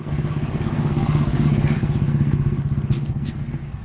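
A motor vehicle engine, like a motorcycle's, running with a steady low hum, loud at first and slowly growing fainter.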